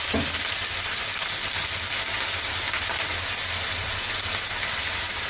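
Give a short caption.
Sliced onion and green chilli sizzling in hot oil in a nonstick frying pan, a steady hiss.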